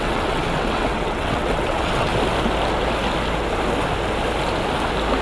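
White-water river rapids rushing steadily, a constant even wash of moving water.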